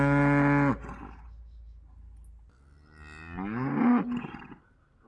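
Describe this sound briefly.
Cows mooing: two moos.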